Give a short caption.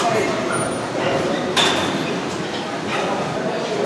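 Busy gym room sound: indistinct voices throughout, with a few sharp metallic clinks of weights being set down or knocked together.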